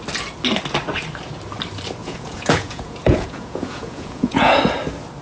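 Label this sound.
cough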